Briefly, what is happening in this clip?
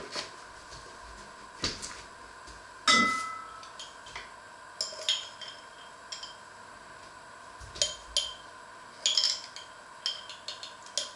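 Kitchenware being handled: scattered clinks, knocks and clanks of metal bowls, pans and utensils set down and moved.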